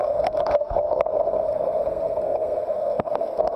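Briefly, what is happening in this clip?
Underwater sound picked up through a camera's waterproof housing: a steady muffled hum.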